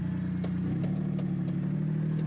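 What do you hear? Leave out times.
Mitsubishi Pajero II's 3.5-litre V6 engine revving hard in repeated throttle surges.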